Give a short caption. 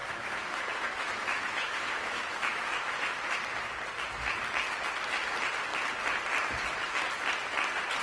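Concert audience applauding.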